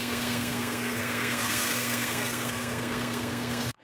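A machine running steadily: an even rushing noise over a low, level hum, cutting in and out abruptly.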